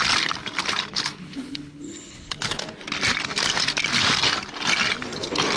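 Small hard-plastic action figures and accessories clattering and rattling against each other as hands rummage through a bin of loose toys, in bursts, with one sharper clack near the middle.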